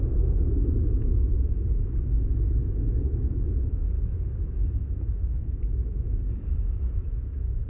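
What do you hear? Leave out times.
Wind buffeting the microphone over open water, with a jet airliner passing overhead.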